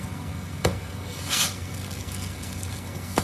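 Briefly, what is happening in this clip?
Wonton-wrapper making in a noodle workshop: a steady low machine hum, broken by three short sharp knocks and one brief scraping rub.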